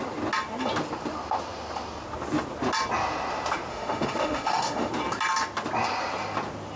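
A metal tool clinking and tapping on metal parts at the back of a CRT television: about seven sharp clinks, several with a short ring.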